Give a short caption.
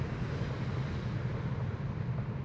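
E6 series Shinkansen train passing close by.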